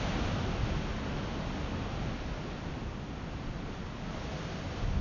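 Storm-force wind rushing steadily through the forest canopy, with gusts buffeting the microphone in a low rumble that swells near the end.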